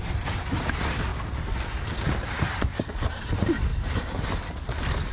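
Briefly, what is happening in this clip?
Plastic sheeting and cardboard crinkling and rustling as they are rummaged by hand, with many small crackles and knocks, over a steady low rumble.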